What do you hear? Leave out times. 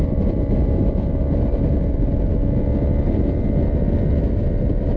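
Sport motorcycle engine running at a steady cruising speed.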